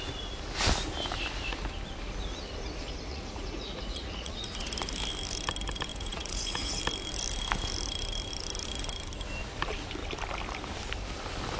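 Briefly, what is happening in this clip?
Riverbank ambience: birds calling over a steady low rumble of wind on the microphone, with footsteps through grass and a few sharp clicks from handling the spinning rod and reel.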